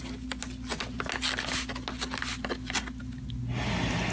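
A paper envelope crackling and crinkling in quick irregular clicks as a cat bites and chews at it, stopping about three and a half seconds in; a soft steady rush follows near the end.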